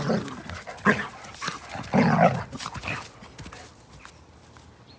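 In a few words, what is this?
dog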